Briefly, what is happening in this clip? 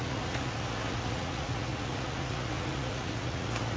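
A steady low mechanical drone with a constant hiss behind it, and a few faint clicks of laptop keys being typed.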